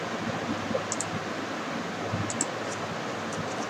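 A few faint computer mouse clicks, some in quick pairs, over a low steady hiss.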